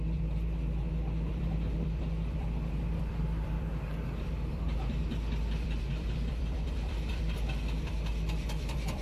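Heavy diesel engine idling with a steady low rumble. About seven seconds in, a rapid metallic clicking starts on top of it.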